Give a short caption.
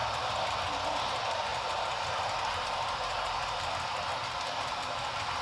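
HO scale model freight train rolling past: a steady whirring rattle of many small metal wheels on the track as a long string of tank cars goes by, gradually getting quieter.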